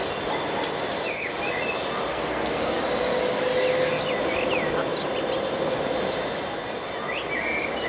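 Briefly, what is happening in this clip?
Small birds chirping in short, scattered calls over a steady background hum.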